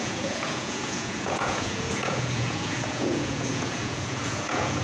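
A plastic broom with a metal handle sweeping stone steps, its head knocking against the steps in a handful of sharp taps, two close together near the end.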